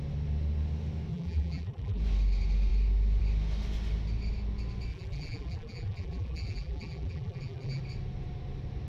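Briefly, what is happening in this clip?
Volvo B9TL double-decker bus in motion, heard from the upper deck: a low, steady rumble of the diesel engine and drivetrain.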